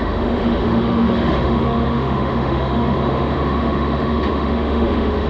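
Caterpillar 140H motor grader's diesel engine running close by with a steady low drone. Its note shifts slightly about half a second in.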